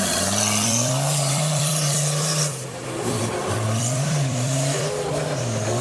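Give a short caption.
Nissan Patrol 4x4 off-roader's engine revving hard, its pitch rising and falling again and again as the driver works the throttle, with tyres churning loose dirt.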